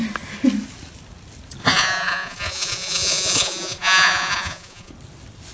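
A boy breathing hard through his open mouth: three long, noisy breaths in and out, starting about two seconds in, as he suffers the burn of a habanero pepper he has just eaten.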